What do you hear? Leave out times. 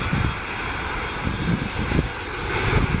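Jet airliner engines heard close to the runway: a steady loud roar with a high whine that falls slightly in pitch as the aircraft passes.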